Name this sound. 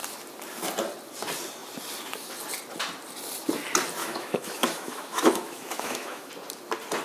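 kitten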